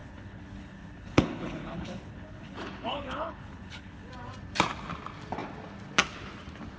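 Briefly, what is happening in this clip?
Gunfire in a street clash: five sharp, echoing shots at uneven gaps.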